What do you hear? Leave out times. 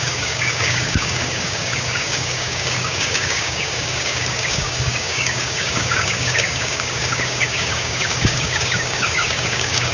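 A large flock of 20-day-old broiler chickens peeping and chirping continuously, over a steady low machine hum, with a few sharp clicks.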